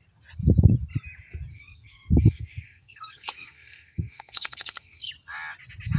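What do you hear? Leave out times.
Birds calling outdoors, among them crow-like caws, with scattered clicks and a few low dull thumps.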